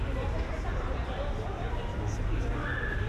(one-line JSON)
{"title": "Rue Beaumont, Uewerstad, Luxembourg - short walk", "date": "2014-07-04 21:50:00", "description": "short walk in Rue Beaumont, location of the first radio broadcast station of Luxembourg, 1924\n(Olympus LS5, Primo EM172)", "latitude": "49.61", "longitude": "6.13", "altitude": "314", "timezone": "Europe/Luxembourg"}